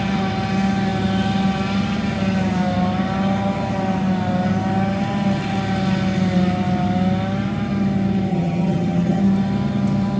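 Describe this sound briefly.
John Deere self-propelled forage harvester chopping and blowing haylage, running steadily under load alongside a diesel truck: a constant low engine drone with a high whine over it that dips and wavers slightly in pitch.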